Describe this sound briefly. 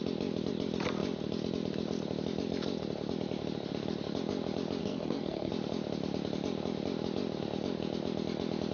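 Two-stroke chainsaw engine idling steadily.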